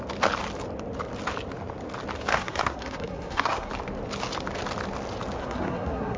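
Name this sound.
ice cracking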